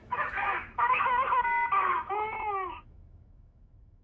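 A high-pitched squealing voice in several wavering bursts, which stops about three seconds in.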